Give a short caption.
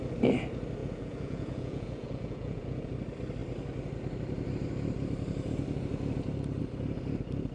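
Sport motorcycle engine running steadily while riding at town speed, heard from a helmet camera with wind rush over the microphone.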